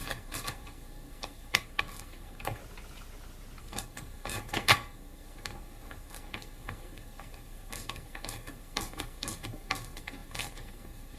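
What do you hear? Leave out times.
Hand socket ratchet clicking in irregular runs as the 8 mm nuts are turned down onto the air filter housing studs of a Stihl MS250 chainsaw, with small tool-and-plastic handling knocks.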